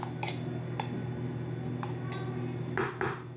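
A metal spoon tapping and scraping against a small baking-powder box and a plastic mixing bowl as baking powder is measured into flour: a few light clinks and knocks, the loudest about three seconds in, over a steady low hum.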